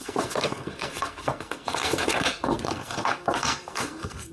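Small cardboard earbud box being worked open by hand: a quick, irregular run of scrapes, clicks and rustles of card and tape.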